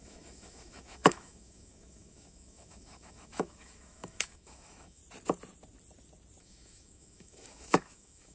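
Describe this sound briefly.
Kitchen knife slicing peeled eggplant on a wooden cutting board.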